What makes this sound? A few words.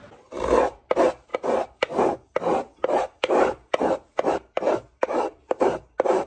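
wood rasping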